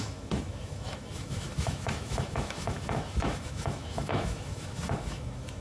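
Upholstered armchair with a wooden frame knocking and clicking as a toddler bounces on its seat while gripping the top rail: a run of irregular sharp taps, two or three a second, the loudest about four seconds in.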